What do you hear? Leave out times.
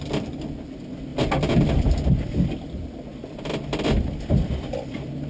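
1960 Willys Station Wagon engine running at low revs as the wagon crawls over slickrock.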